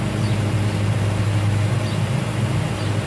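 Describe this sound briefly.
Steady low background hum.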